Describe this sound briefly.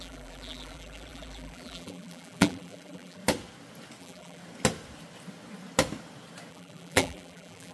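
A series of sharp knocks, like a hand tool striking.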